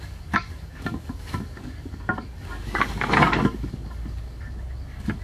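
Bamboo poles being laid on packed dirt and shifted into place: scattered light knocks and taps, with a short spell of denser clattering and scraping a little past the middle.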